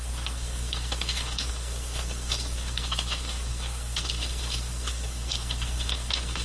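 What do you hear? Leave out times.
Keys typed on a computer keyboard in short runs with brief pauses between them. The clicks are faint, over a low steady hum.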